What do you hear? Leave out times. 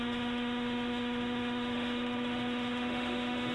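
Parkzone T-28 Trojan RC plane's electric motor and propeller, recorded from a camera on the plane: a steady, loud buzzing drone over a heavy rush of airflow noise.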